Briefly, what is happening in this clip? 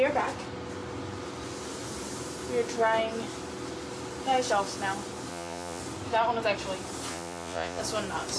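Light knocks and taps of things being handled against wooden shelving, over a steady room hum, while shelves are wiped down with paper towels. A woman's voice murmurs a few short, wordless bits now and then.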